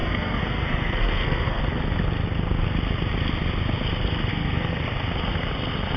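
Ocean surf and whitewater rushing around sea rocks: a steady rushing wash with a strong low rumble, heard close to the water's surface.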